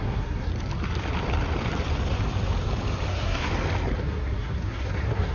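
Wind blowing on the phone's microphone: a steady rushing noise, heaviest in the low end, with the open-air background of the park under it.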